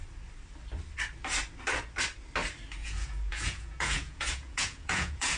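Plastic dough scraper scraping sticky bread dough off a wooden worktop and fingers: a run of short, quick scrapes, about three a second, starting about half a second in.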